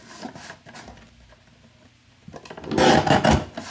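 A guillotine paper trimmer's blade arm pressed down through a sheet of cardstock, giving one rasping cut of about a second near the end, after soft paper handling.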